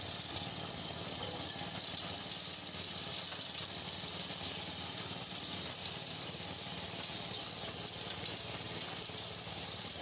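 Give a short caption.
Engine-driven maize sheller-thresher running steadily: the small petrol engine's hum under a continuous rattling hiss from the shelling drum, with no let-up.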